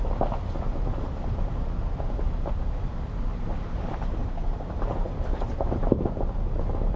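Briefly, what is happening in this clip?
Mercedes Sprinter van on the move.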